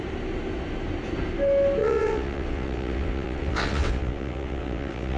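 New York City subway 7 train's door-closing chime, a two-note descending ding-dong about one and a half seconds in, then the car doors sliding shut with a loud thud a couple of seconds later. A steady low hum of the stopped train runs underneath.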